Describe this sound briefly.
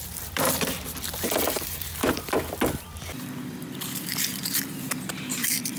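Handling noises.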